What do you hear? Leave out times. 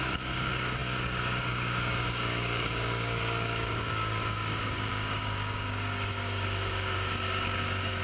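Motorcycle engine running on the road at riding speed. Its note holds steady.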